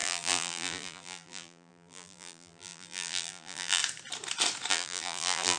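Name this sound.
foil packs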